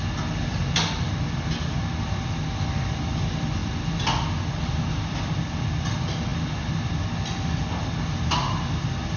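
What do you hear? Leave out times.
Busy commercial kitchen: a steady low rumble of machinery with about ten sharp metallic clinks at irregular moments, as utensils strike steel pots and bowls, a few of them ringing briefly.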